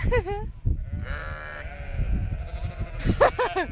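Sheep bleating three times in wavering calls: one at the start, a longer held one about a second in, and another near the end.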